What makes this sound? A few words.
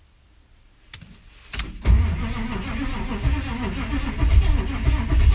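diesel engine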